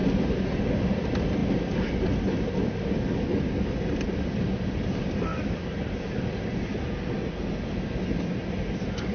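Norfolk Southern freight train's hopper and tank cars rolling steadily past a grade crossing, heard from inside a car, with a few faint clicks along the way.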